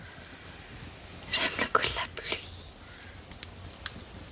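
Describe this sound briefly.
A couple's breathing, sighs and whispers close to the microphone.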